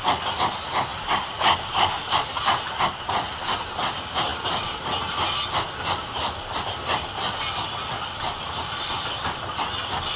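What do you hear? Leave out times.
Two-cylinder LNER B1 class 4-6-0 steam locomotive working a train uphill.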